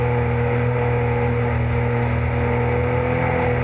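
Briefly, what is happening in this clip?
Jet ski engine running under way over water rushing from the wake.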